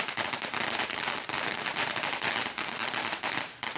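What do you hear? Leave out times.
Ground fountain firework spraying sparks with a steady hiss.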